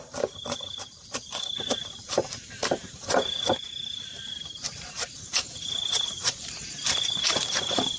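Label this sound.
machete chopping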